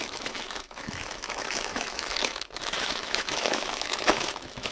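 Packaging crinkling and rustling in the hands, with small clicks, as a craft kit is packed back up.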